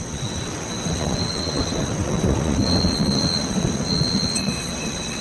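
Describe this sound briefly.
Rain-and-thunder ambience.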